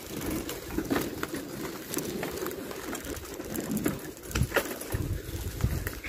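Footsteps on a dirt-and-gravel path, irregular soft steps and scuffs, with a pigeon cooing.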